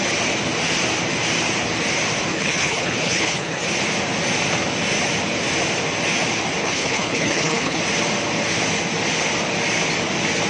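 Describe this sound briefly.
Automatic napkin and plastic cutlery packaging machine running: a steady mechanical whirring and clatter of its motors, rollers and feed mechanisms.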